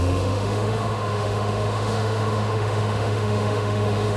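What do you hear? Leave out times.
Caterpillar D6R bulldozer's diesel engine working under load as the blade pushes earth, a steady drone.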